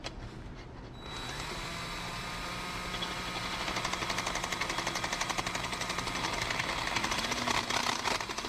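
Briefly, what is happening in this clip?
A drill spins a homemade mild-steel facing cutter over a guide pin, shaving the top of a Ford manual transmission's repaired clutch fork pivot ball boss flat. The motor's pitch dips and recovers as the cutter bites.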